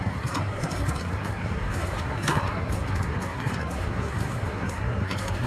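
A spatula scraping thick, sticky stir-fried vegetarian char siu filling out of a stainless steel pot into a glass bowl: soft wet squelches and light taps, with one sharper clack about two seconds in. A steady low hum runs underneath.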